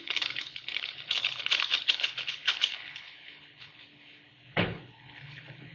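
Rapid clicking and scraping of a utensil against a bowl as curd filling is worked, then quieter, with a single sharp knock about five seconds in.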